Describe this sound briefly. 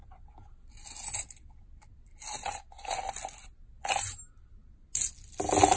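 A handful of metal coins clinking and jingling as they are fed into a mouth-shaped coin bank.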